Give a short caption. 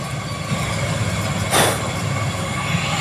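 Engine running steadily with a low rumble and a faint whine.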